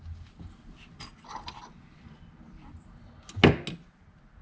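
Metal transmission parts handled on a workbench: a few light clinks about one and a half seconds in, then one sharp knock, the loudest sound, about three and a half seconds in.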